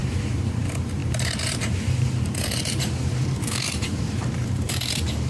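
Scissors cutting cloth: about four short, faint snips roughly a second apart, over a low steady hum.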